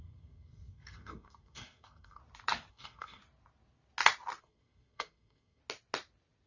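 Handling a paper bill and a plastic Easter egg while stuffing cash inside: soft rustling and crinkling, then four sharp plastic clicks over the last few seconds, the first one the loudest.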